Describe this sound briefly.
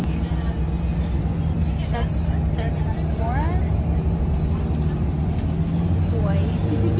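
Steady low rumble of a road vehicle's engine and road noise, heard from inside the cabin while it drives. Voices talk in the background now and then.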